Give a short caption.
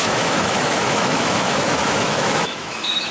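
Storm run-off water rushing: a swollen waterfall pouring down a rocky gully and stormwater gushing out of a culvert pipe, a steady loud rush that changes level at cuts.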